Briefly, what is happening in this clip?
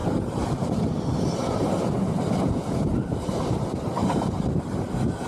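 Class 70 diesel locomotive approaching and passing close by.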